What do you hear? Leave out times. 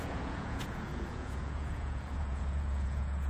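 Steady outdoor rumble and hiss, strongest in the low end.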